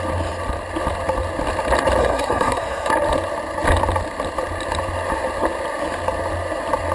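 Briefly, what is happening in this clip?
Mountain bike rolling fast down a dirt forest trail: tyres rumbling on the ground and the bike rattling and clicking over roots and stones.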